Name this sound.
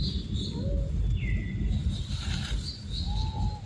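animal calls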